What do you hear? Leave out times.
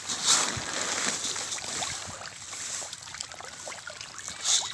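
A crowd of fish thrashing at the water surface in a feeding frenzy: steady splashing and trickling.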